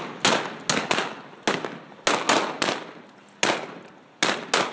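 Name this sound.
gunshots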